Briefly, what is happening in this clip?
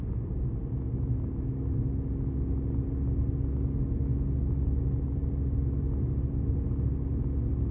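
Car driving in traffic: a steady low engine and road rumble.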